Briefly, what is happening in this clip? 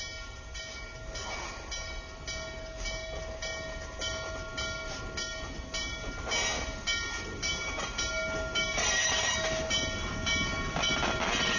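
Norfolk & Western 611, a J-class 4-8-4 steam locomotive, drawing near and passing close.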